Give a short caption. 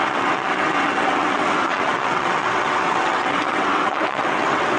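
Digging tractor's engine running steadily, with short sharp clanks of metal on metal.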